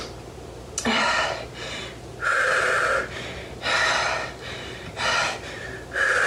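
A woman breathing hard while doing dumbbell lateral raises, out of breath from the jump-squat cardio just before. There are five heavy breaths, about one every second and a half.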